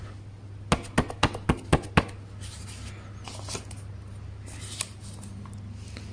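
A folded paper seed packet tapped lightly about six times in quick succession, about a second in, shaking the last tiny sundew seeds out over the pots, followed by soft paper rustles as it is handled and set down.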